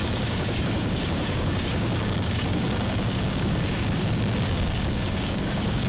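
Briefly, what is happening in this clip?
RAF Chinook tandem-rotor helicopter running on the ground with both rotors turning: loud, steady rotor and turboshaft engine noise, with a thin high-pitched whine held steady over it.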